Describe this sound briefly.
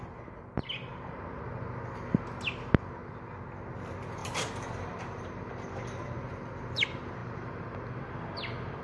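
Budgerigars chirping.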